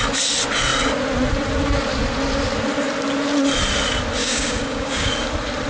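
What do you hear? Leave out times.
Honey bees buzzing in a steady hum around their opened ground nest as the comb is pulled out. Over it come a series of short scraping, rustling noises in small clusters as the comb is broken and handled.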